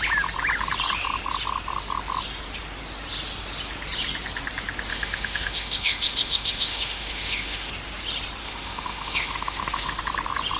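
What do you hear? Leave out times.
Nature ambience of many small birds chirping.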